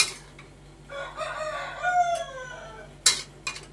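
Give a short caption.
A metal spatula clanks and scrapes against an aluminium wok in sharp, irregular strikes as morning glory is stir-fried and scooped out.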